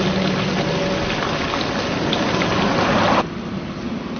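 Hot spring water pouring from a pipe into a concrete basin, a steady splashing that cuts off abruptly about three and a half seconds in. A quieter steady hiss follows.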